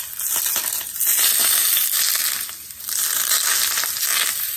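Hot cooking oil sizzling and crackling as it is poured over steamed snapper topped with cilantro and scallions. It comes in several surges and dies away near the end.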